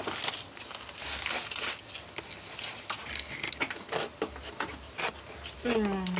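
Scattered light clicks and knocks of blue plastic rack panels being handled and pushed together during assembly, with faint rustling. A short voiced sound with a falling pitch comes about five and a half seconds in.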